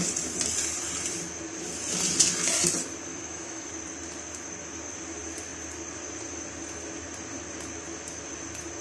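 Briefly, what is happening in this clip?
Steel ladle clinking against the side of a large aluminium cooking pot while stirring thick kadhi.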